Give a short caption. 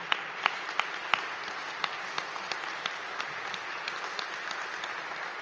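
Audience applauding steadily after a drum performance, starting abruptly out of silence.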